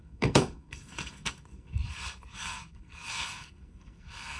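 Craft materials being handled on a desk: a few light clicks and taps, then four short rustling swishes like paper or plastic sheet being moved.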